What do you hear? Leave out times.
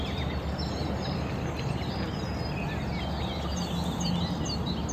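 Small songbirds chirping and warbling over a steady outdoor background.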